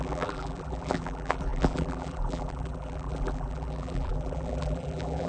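Scattered clicks, knocks and rustling from camping gear and an extension cord being handled, with a few dull thumps, over a steady background noise.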